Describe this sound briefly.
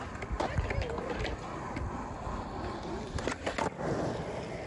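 Skateboards rolling on concrete, with sharp clacks of tails and wheels hitting the concrete manual pad and the ground, about a dozen scattered through, several in quick pairs.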